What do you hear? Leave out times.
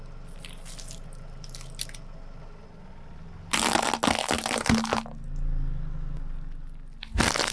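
Walnut shells cracking and crunching as a car tyre rolls over and crushes them, in several bursts of sharp cracks.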